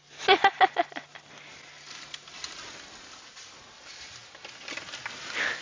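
A short run of voice pulses, like a laugh, about half a second in, then faint rustling and trampling as an elephant herd takes off running through the bush.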